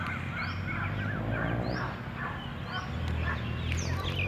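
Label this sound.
bird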